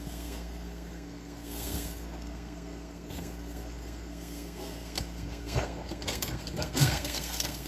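A crocheted yarn blanket being lifted and handled right against the phone's microphone: irregular brushing, rubbing and knocking, busiest in the last few seconds, over a steady low hum.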